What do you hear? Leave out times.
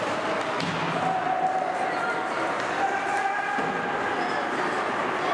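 Ice hockey being played in an arena: indistinct voices calling and shouting throughout, over a steady rink din, with scattered sharp knocks and thuds from sticks, puck and boards.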